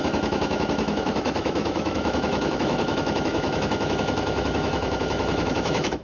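Brother PE800 embroidery machine stitching at speed, a fast, even rattle of needle strokes with a faint steady whine, sewing down the applique fabric (tack-down stitch). It stops abruptly near the end.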